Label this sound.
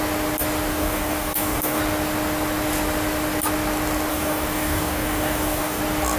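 computer mouse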